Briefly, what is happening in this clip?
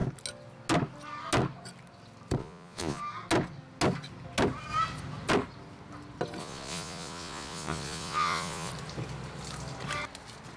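Cleaver chopping raw chicken on a thick round wooden chopping block.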